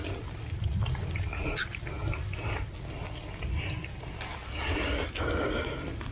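Chanterelles being picked from the forest floor by hand: soft rustling of leaf litter and handling noises, with a sharp click about one and a half seconds in, over a steady low rumble on the microphone.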